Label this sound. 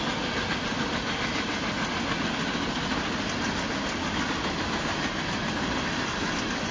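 train horn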